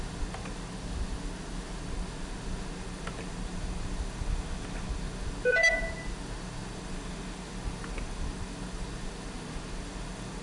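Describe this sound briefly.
A steady low rumble of background noise.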